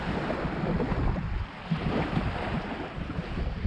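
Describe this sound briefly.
Wind buffeting the microphone with an irregular low rumble, over the steady wash of small waves breaking on the beach, which swells and falls back.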